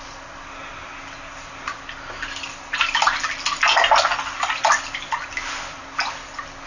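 Water splashing and dripping: a quick run of splashes starting about two and a half seconds in, loudest around four seconds, dying away by about six seconds.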